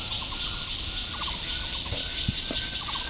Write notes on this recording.
Morning in the mountains, Birdsong, Cicadas sound, Frogs sound, Traffic Sound